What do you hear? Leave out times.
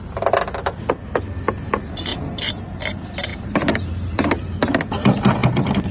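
Hands working the controls and bodywork of a Keeway Sixties 300i scooter: many sharp clicks and knocks at uneven spacing as switches, the ignition lock and the plastic panels are pressed and tapped, with a few short scraping sounds and a low steady hum underneath.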